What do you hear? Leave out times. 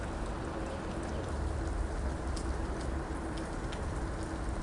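Light rain falling on an outdoor train platform: a faint, even patter with scattered small drop ticks, over a faint steady hum.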